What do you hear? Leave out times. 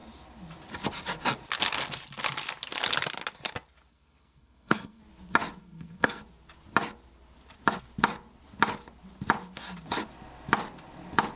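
Chef's knife chopping green onion, tomato and sausage on a wooden cutting board.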